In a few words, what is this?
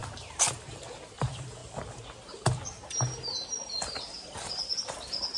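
footsteps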